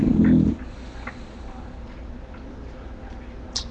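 A bulldog puppy gives a short, low-pitched grunt lasting under a second, followed by a few faint clicks.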